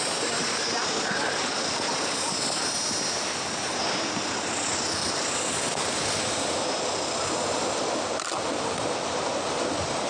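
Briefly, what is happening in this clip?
Outdoor village ambience.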